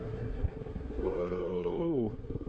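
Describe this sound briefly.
Honda Ruckus scooter's 49 cc four-stroke single running along a dirt road, with wind and road rumble.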